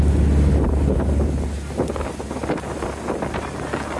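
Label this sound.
boat engine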